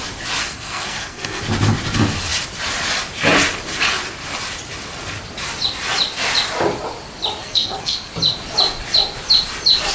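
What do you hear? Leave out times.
Scrapes and taps of a paintbrush working on wooden boards.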